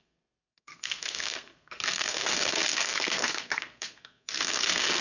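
Clear plastic bag around a fabric kit crinkling as it is handled, starting about a second in, with a short break just past the middle before louder crinkling.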